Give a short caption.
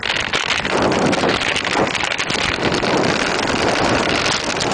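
Mountain bike rolling fast down a loose, stony dirt trail: tyres crunching over gravel and the bike clattering over bumps in many quick knocks. Heavy wind buffets the microphone throughout.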